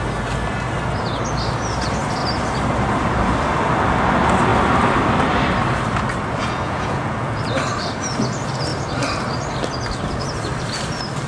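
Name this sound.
birds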